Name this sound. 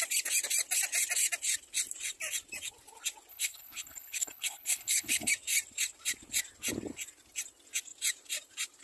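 animal call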